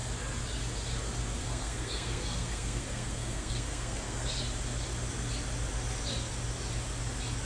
貢寮老街, New Taipei City - Small town